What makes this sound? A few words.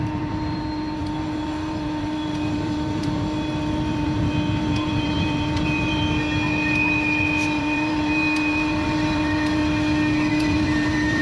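snow blower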